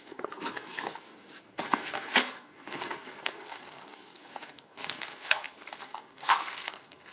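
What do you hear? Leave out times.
Unboxing handling noise: cardboard box flaps pulled open and plastic-bagged metal lock parts rustling, crinkling and lightly clinking as they are lifted out and handled.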